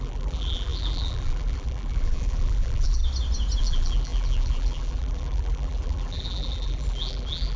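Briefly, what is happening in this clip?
Outdoor wind rumbling low on the microphone, with songbirds calling in the background.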